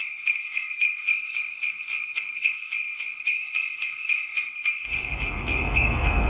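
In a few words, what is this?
sleigh bells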